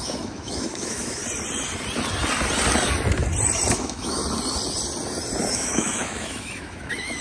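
ARRMA Big Rock 6S electric RC monster truck driving hard through loose dirt and sand, its motor and spinning tyres heard at a distance, with wind on the microphone; the sound swells to its loudest about three seconds in.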